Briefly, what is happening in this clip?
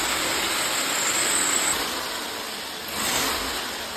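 Corded electric drill boring a hole into a painted wall to mount a whiteboard.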